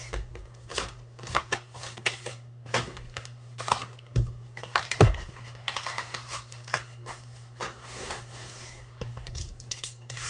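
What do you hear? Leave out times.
Sealed cardboard trading-card hobby boxes being handled and set down on a table: irregular taps, clicks and knocks, over a steady low electrical hum.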